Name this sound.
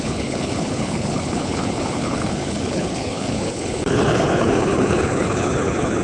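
insects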